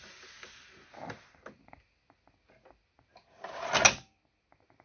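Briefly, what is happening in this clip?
Handling noise.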